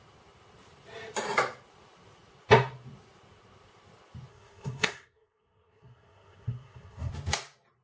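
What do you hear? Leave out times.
Kitchen knife chopping potato on a glass chopping board: a string of irregular knocks and clicks of the blade striking the board, with a few softer slicing scrapes.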